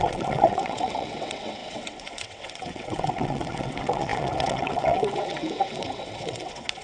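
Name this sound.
underwater bubbles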